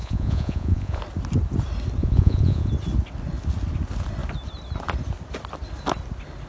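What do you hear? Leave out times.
Footsteps through a grassy meadow over a low rumble on the microphone, while a small bird repeats a short high chirp several times.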